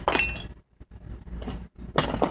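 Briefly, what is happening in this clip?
A handheld lighter being struck over and over without catching, as defective lighters do.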